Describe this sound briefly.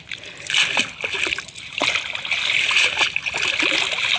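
Water splashing and sloshing as a cast net is hauled in through muddy shallow water and lifted out, water streaming off the mesh.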